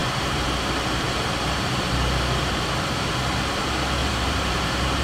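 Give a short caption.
Steady background hiss with a low hum underneath, unchanging throughout.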